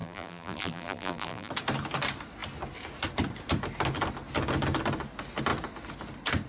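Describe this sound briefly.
Irregular clicks and knocks from a uPVC door's euro cylinder lock and its hardware being handled and worked by hand.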